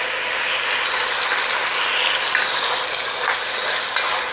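Chicken pieces and minced garlic sizzling in oil in an enameled cast-iron Dutch oven while a wooden spoon stirs them. Three sharp taps come in the second half as the spoon knocks against the pot.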